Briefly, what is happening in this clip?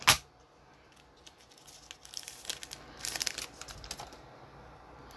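Trading cards and their crinkly pack wrapper being handled during a pack break.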